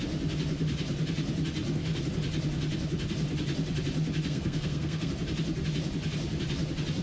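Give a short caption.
Steady running noise of a train, heard inside the cab of the 1910 Swedish SJ E2 steam locomotive no. 1040, with a constant low hum under an even rushing noise.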